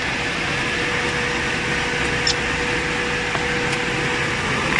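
Steady whirring hum of a powered CRI100A common rail injector test bench, with a faint steady whine that fades out about four and a half seconds in. A few light clicks come through near the start, about two and a half seconds in and again a little later.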